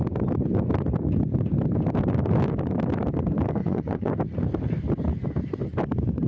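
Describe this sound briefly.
Wind buffeting the microphone: a steady, loud low rumble that gusts up and down.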